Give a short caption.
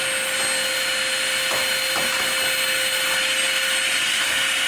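Canister vacuum cleaner running steadily as its floor nozzle is worked over a tiled floor.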